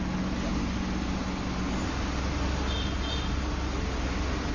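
Cat 320D2 GC excavator's diesel engine running steadily as the machine lifts and swings its bucket. A few short high tones sound about three seconds in.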